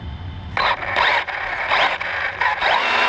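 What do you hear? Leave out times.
Himoto 1/8 scale brushless RC car heard from on board.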